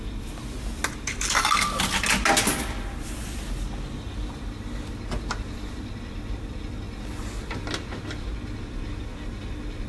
A sound of an old vending machine with a cool BWAH sound
bwah, machine